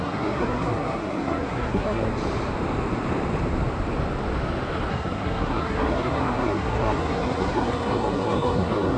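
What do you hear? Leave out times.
Sea surf washing and breaking over a rock ledge, with wind buffeting the microphone in a low rumble.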